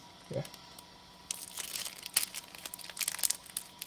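Foil booster pack wrapper crinkling and crackling in the hands as it is torn open, starting about one and a half seconds in and going on as a dense run of rapid crackles.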